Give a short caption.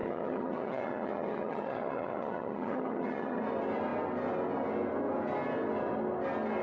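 Full peal of the Domtoren's big swinging church bells, all ringing together by hand in one continuous, dense clangour of many overlapping strikes and tones. The bells are heard loud and close from inside the bell chamber.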